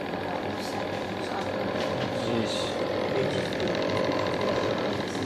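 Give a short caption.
Steady mechanical hum of running laboratory equipment.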